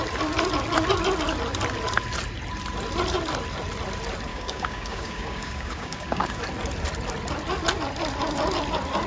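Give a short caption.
Electric drive motor and geartrain of an RC 6x6 crawler truck whining, swelling up and falling back in pitch with each blip of the throttle.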